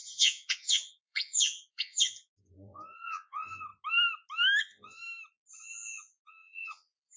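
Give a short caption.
Baby long-tailed macaque crying in distress: bursts of shrill screams.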